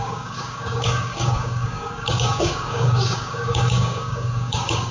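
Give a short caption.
Computer mouse clicking.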